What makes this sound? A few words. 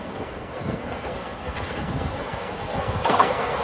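train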